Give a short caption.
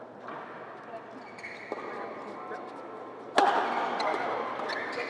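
Badminton rally: sharp racket-on-shuttlecock hits.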